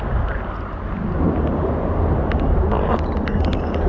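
Wind rumbling on the microphone over the wash of sea water against the rocks, growing slightly louder, with a few small clicks of gear being handled near the end.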